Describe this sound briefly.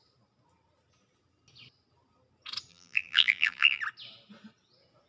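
A caged bulbul (merbah lekir) singing in three short bursts.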